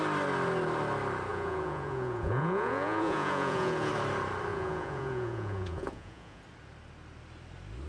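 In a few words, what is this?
car exhaust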